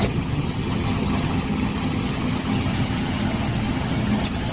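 Isuzu Forward truck's 6HQ1 inline-six diesel engine idling: a steady low rumble with a constant hum running over it.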